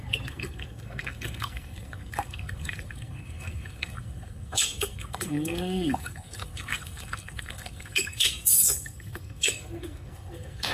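Water splashing and dripping in a plastic basin as hands scoop and pour water over a baby monkey being bathed. Small splashes and drips throughout, with a group of louder splashes in the second half.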